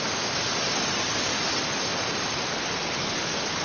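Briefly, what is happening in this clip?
Electric angle grinder with a cutting disc. A quieter motor hum first.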